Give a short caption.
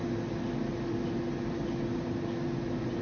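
Sandingmaster SA-3200-1350 wide-belt sander running: a steady machine hum with a constant low tone, unchanged throughout.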